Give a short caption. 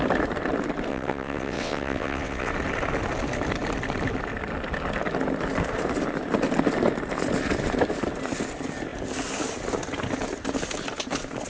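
Riding noise of an e-mountain bike on a rough trail: tyres on loose ground and a steady clatter of knocks and rattles from the bike.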